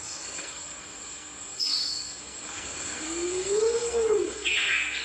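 Tropical forest ambience: a steady high insect drone, a short bird chirp about one and a half seconds in, a low bird call that rises and falls in pitch in the middle, and more chirps near the end.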